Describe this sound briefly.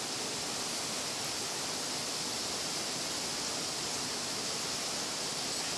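Steady rushing noise like running water, unchanging throughout.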